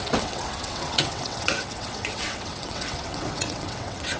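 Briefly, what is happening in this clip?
Sliced okra frying in a pan with a steady sizzle, while a spoon stirs it, clicking and scraping against the pan at irregular moments.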